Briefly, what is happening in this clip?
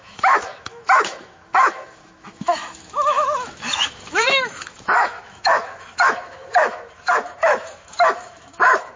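A dog barks over and over at a protection helper in a blind, in an IPO bark-and-hold.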